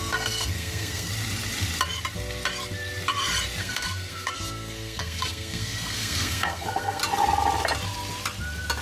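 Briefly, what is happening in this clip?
Diced onion sizzling as it is scraped off a plate into a hot stainless pan of melted butter and oil and stirred with a metal spatula. A steady sizzle runs under many sharp clicks and scrapes of the spatula against the plate and pan.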